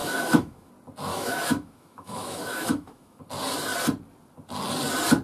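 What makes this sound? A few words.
blade scraping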